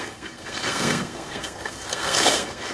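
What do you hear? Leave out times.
Carrier bearing adjusters on a Dodge 9 1/4 axle being worked with an adjuster tool to shift the differential carrier: a few short scraping strokes.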